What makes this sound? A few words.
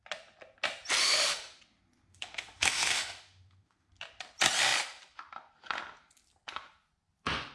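power drill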